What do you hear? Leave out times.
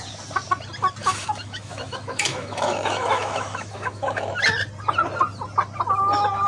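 A rooster crowing.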